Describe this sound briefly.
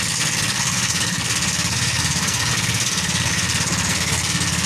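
Small fishing boat's engine running steadily at a constant speed.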